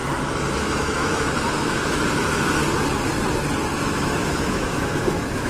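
Diesel engine of a red Maharashtra State Transport (MSRTC) bus running steadily as the bus drives slowly past, a continuous low drone with road noise.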